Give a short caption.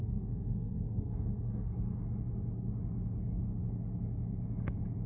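Diesel locomotive engine running during switching moves, a steady low rumble.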